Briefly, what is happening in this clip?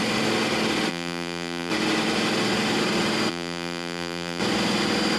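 Ninja Creami ice cream maker processing a frozen pint of pineapple: after a click.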